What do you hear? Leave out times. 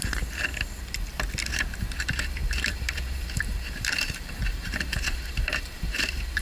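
Underwater sound on a scuba wreck dive.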